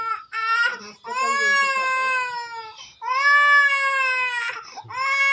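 An infant crying: a string of long wails, each sliding slowly down in pitch, broken by short catches of breath.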